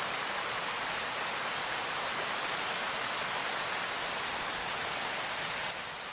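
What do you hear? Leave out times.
Rushing water of a rocky mountain stream at a waterfall, a steady full hiss of water pouring over rock.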